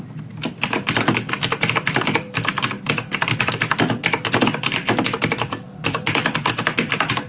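Computer keyboard typing: quick runs of key clicks with short pauses between them, beginning about half a second in and stopping near the end.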